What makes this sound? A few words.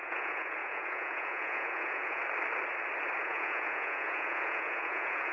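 radio static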